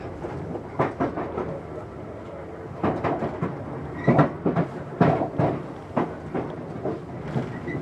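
Electric train running along the line, heard from inside: a steady rumble of wheels on rails with irregular clacks and knocks as the wheels pass over rail joints, most frequent about half way through.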